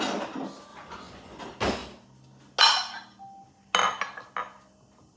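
Glass bowls and a glass measuring cup handled and set down on a counter: a run of clattering knocks and clinks, the loudest a ringing clink about two and a half seconds in.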